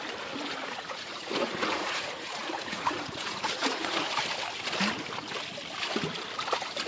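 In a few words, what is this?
water splashing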